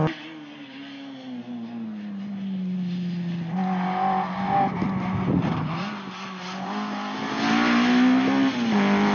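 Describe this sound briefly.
Rally car engines revving hard through the gears as the cars drive past one after another, the pitch climbing and dropping back again and again with each shift, along with tyre noise on the road.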